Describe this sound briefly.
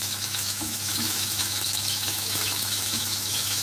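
Tuna steaks sizzling steadily in hot oil and butter in a frying pan, with halved radishes frying alongside them.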